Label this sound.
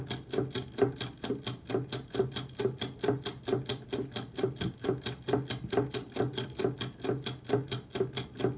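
clockwork mechanism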